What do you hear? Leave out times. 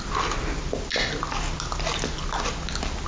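Close-miked chewing of aloe vera: irregular wet clicks and crunches.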